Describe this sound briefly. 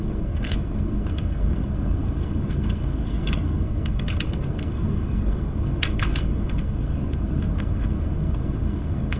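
Small metal nuts and screws clicking lightly against clear acrylic plates as the nuts are spun on by hand, in scattered bunches of clicks over a steady low background hum.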